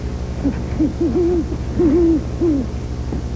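An owl hooting: a faint series of about five low hoots, the middle two longer and wavering in pitch, over a steady low hum.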